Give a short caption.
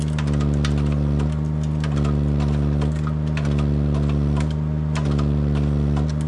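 Forestry machine's diesel engine and hydraulics running steadily at working speed as the crane and Jobo ST35 harvester head work, with scattered cracks and snaps of wood.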